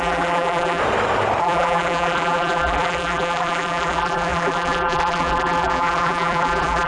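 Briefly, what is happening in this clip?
City street traffic: vehicles passing one after another, the noise swelling and fading several times.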